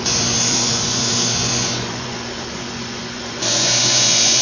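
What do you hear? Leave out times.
Bench grinder running steadily with a stitched cloth buffing wheel, small metal lock parts held against it.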